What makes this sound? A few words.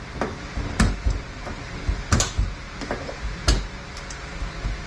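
transmission parts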